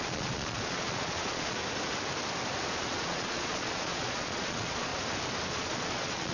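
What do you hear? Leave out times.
Steady rain falling, an even, unbroken hiss of many drops.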